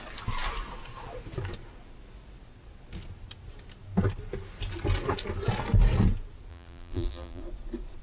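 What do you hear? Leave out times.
Rustling of bedding and clothing, with scrapes and several bumps and knocks, as someone moves about and packs up inside a car's cabin.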